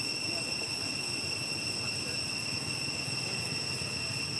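Steady outdoor ambience: a continuous high-pitched whine, unchanging in pitch, over a low rumble.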